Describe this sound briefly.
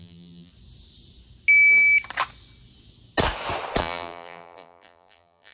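A shot timer gives one steady high beep.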